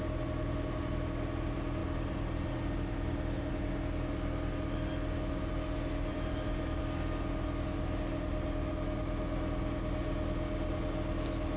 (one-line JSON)
{"title": "Spielfeld, Strass, Steiermark - station ambience, waiting", "date": "2012-07-30 17:00:00", "description": "ideling continued... strolling around, contemplating on the remains of former activity: restaurants, a bistro, other buildings of unclear purpose, all abandoned, melancholic perception. distant churchbells later.\n(SD702 Audio Technica BP4025)", "latitude": "46.71", "longitude": "15.63", "altitude": "260", "timezone": "Europe/Vienna"}